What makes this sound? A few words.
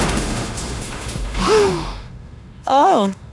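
container collapse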